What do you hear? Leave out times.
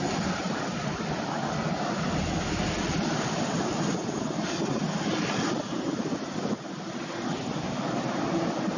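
Road traffic passing.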